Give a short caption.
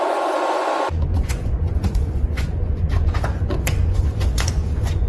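A vacuum cleaner runs steadily with a high whine.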